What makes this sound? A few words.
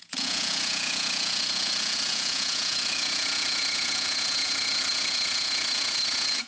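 impact wrench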